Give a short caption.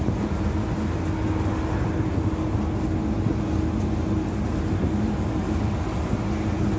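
Volvo Wright Gemini double-decker bus cruising at a steady speed, heard from the upper deck: a constant engine drone with a steady hum over tyre and road rumble.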